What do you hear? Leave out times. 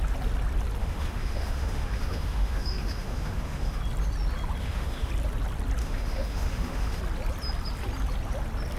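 Steady trickle of flowing water over a low rumble, with faint short high chirps now and then.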